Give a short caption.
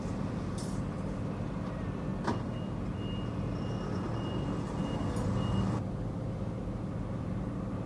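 Steady low engine drone with outdoor background noise.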